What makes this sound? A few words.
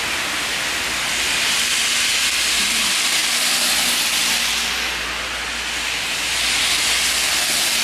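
rain and traffic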